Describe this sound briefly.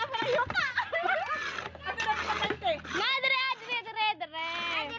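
Children's voices shouting and chattering excitedly over one another, many calls high-pitched.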